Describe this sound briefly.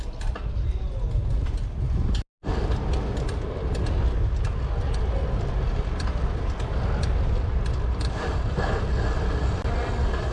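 Wind rumbling steadily on a GoPro's microphone during a bicycle ride.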